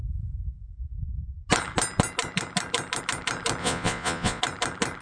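Sig Sauer P322 .22 LR semi-automatic pistol fired in quick succession: some twenty shots at about six a second, emptying its 20-round magazine. The shooting starts after about a second and a half of low rumble.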